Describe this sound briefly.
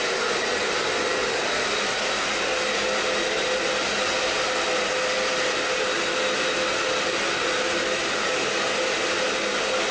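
Handheld electric hair dryer running steadily on one setting: an even rush of blown air with a faint, steady whine from its motor.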